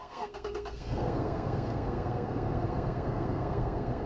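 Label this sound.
car engine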